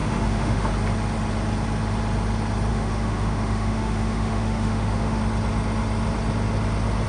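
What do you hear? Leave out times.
Heavy diesel engine of earthmoving machinery running at a steady speed.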